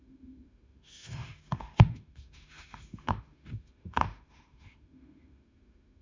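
Shrink-wrapped CD case being handled: a brief rustle of the plastic wrap, then a few sharp clicks and knocks of the case, the loudest about two seconds in.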